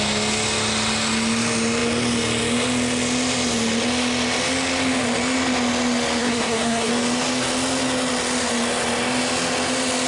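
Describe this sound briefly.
Pro Stock pulling tractor's diesel engine running at a steady, pulsing high idle.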